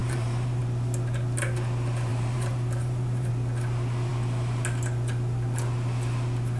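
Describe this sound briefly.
Light metallic ticks and clicks of small adapter screws and a screwdriver as the screws are threaded into a 7.3L Powerstroke fuel injector.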